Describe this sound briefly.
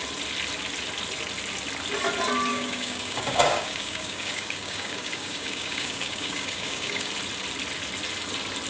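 Whole steamed chicken deep-frying in hot oil in an aluminium pot: a steady sizzle and crackle.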